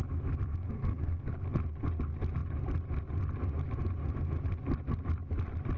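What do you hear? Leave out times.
Motorboat running at speed: a steady low engine drone mixed with wind and water noise.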